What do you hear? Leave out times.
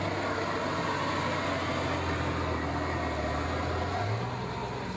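Off-road trial truck's diesel engine running flat out under full load on a steep dirt climb, a loud deep steady drone.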